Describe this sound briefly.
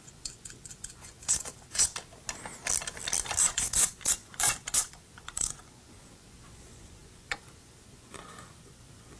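3/8-inch ratchet socket wrench clicking in quick runs while nuts are run down onto a washer motor's mount carriage.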